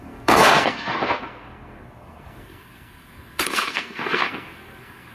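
A 12-gauge pump-action shotgun firing a sabot slug: a loud bang about half a second in with an echoing tail. A second sharp bang with a shorter tail comes near three and a half seconds in.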